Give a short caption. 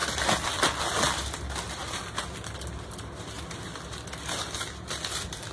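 Small plastic bags of diamond-painting drills crinkling as they are handled.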